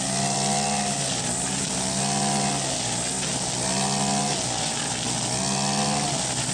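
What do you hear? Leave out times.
Gas-powered string trimmer running at high throttle.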